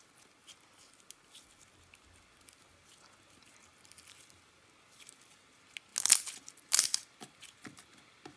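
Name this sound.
slime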